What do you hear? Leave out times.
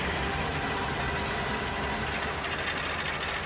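Steady machinery running with a low rumble and hum, from the bangle factory's glass-coil winding machine, whose long rotating rod winds the glass into a spiral.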